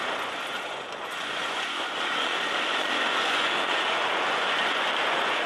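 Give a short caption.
Sherco enduro motorcycle ridden over a rough dirt and gravel trail.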